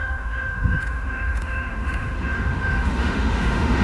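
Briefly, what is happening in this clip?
A BNSF locomotive's Nathan P3 horn blowing loud as it passes.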